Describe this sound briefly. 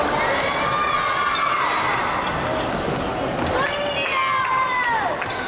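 Badminton play on wooden courts: rackets striking shuttlecocks in sharp clicks, and sneakers squeaking on the floor in several high sliding squeaks.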